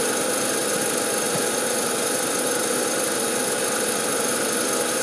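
Steady hum of a running electric motor with a faint high whine above it, holding the same pitch and level throughout.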